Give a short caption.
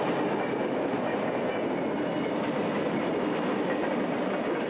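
Freight cars rolling steadily past on the rails, a mix of covered hoppers, boxcars and a tank car, with the wheels clicking rhythmically over the rail joints.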